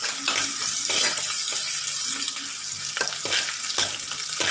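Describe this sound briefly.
Chopped onions and seeds frying in oil in a kadai with a steady sizzle, while a steel ladle stirs and scrapes against the pan in short, irregular clicks.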